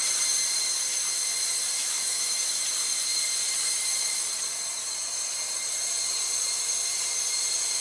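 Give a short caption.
Heesemann UKP profile sanding and brushing machine running on a test run: a steady rush of motor noise with several high, steady whines on top.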